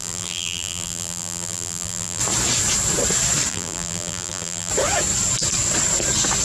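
Outdoor forest ambience with a steady high-pitched insect drone throughout. A short chirping call comes about half a second in and again near the end, and two sharp clicks come a little past the middle.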